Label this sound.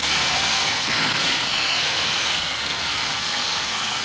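hiss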